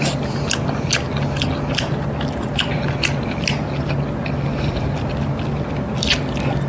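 Close-miked chewing and biting of skewered seafood, with sharp wet mouth clicks and smacks at irregular intervals.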